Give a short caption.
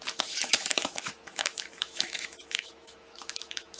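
Trading cards and their plastic sleeves being handled on a table.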